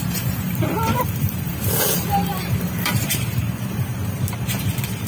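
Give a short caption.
A metal spatula scraping and clacking against a wok as noodles and cabbage are tossed.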